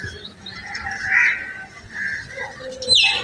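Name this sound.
pigeon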